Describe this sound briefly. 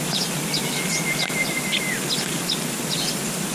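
Eurasian tree sparrows chirping, many short high chirps in quick succession over a steady low background hum.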